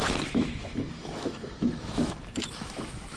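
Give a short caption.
Wind buffeting the microphone over choppy water slapping against a small boat's hull, with a few sharp clicks and soft knocks.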